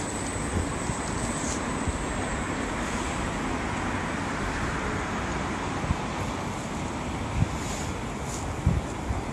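Steady outdoor noise of wind on the microphone over city traffic, with a few low buffets of wind on the microphone near the end.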